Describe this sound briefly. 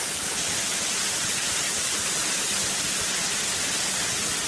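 Wattamolla waterfall pouring into the pool below: a steady rushing of falling water.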